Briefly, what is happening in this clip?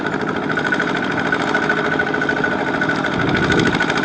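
Single-cylinder diesel engines of two-wheel walking tractors running under load through deep mud, the engine note shifting up and down in pitch.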